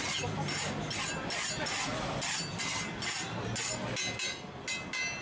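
Rhythmic metallic clatter, about three strikes a second, with a brief metal ring near the end, over steady street noise.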